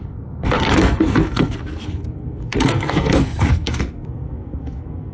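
Meal-kit packaging being handled, crinkling and rustling in two bursts of rapid crackles, each about a second long, the first about half a second in and the second a couple of seconds later.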